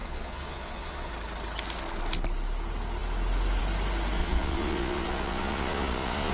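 Truck engine heard from inside the cab, its low rumble growing about two seconds in as the truck moves off, with the engine note rising gently over the following seconds. A few short sharp clicks come around two seconds in and again near the end.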